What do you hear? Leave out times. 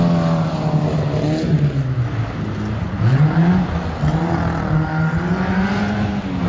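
A rear-engined Škoda Estelle rally car's four-cylinder engine driven hard on gravel.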